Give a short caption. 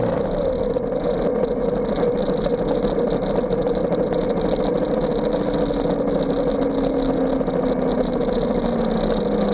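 Ducati XDiavel S's 1262 cc Testastretta L-twin engine running under way with road and wind noise, its pitch slowly falling and rising.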